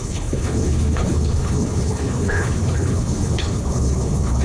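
Light scattered clicks and taps of a screwdriver and small metal carburetor parts as a new priming pump is fitted and screwed on, over a steady low background hum.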